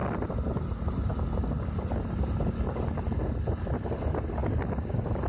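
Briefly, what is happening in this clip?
Wind buffeting the microphone of a moving vehicle, a steady low roar with vehicle running noise underneath.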